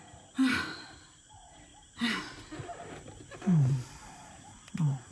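Sleepy breathing sounds from a lion puppet's voice: four breaths about a second and a half apart, the first two noisy snuffling inhales, the last two low sighs falling in pitch, as of someone settling into sleep.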